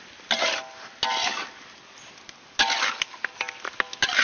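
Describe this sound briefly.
Pork ribs sizzling loudly in a metal wok as dark sauce is poured into the hot fat.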